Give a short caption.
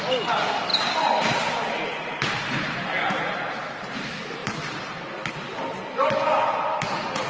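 A basketball bouncing on a hardwood gym floor, a run of sharp, repeated bounces during play, with players' voices calling out between them.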